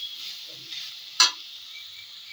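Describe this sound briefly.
Slotted metal spatula stirring and scraping radish pieces against a metal kadai while they fry in mustard oil with a steady sizzle.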